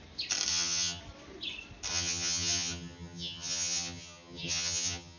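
Rhythmic scraping strokes of a hand tool worked back and forth on metal, about one stroke every second, each stroke preceded by a short falling squeak.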